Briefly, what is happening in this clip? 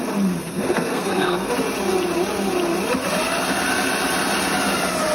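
Electric moped's motor and chain drive whining as the rear wheel is spun up in short bursts.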